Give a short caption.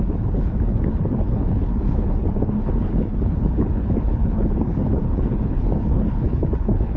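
Steady road noise from inside a moving car: tyres rolling on a concrete road and the engine at cruising speed, a constant low rumble with a faint steady hum.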